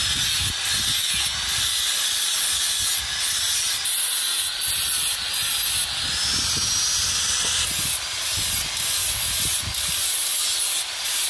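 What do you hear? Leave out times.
Handheld angle grinder running continuously with its disc ground against a steel cleaver blade to put on the edge. The motor tone and the high grinding noise waver as the disc is pressed into and eased off the metal.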